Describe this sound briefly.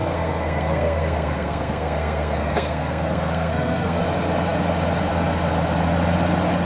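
Isuzu truck's 190 PS diesel engine labouring up a steep dirt hill climb, its engine note rising in steps under heavy load and growing loudest as the truck comes close.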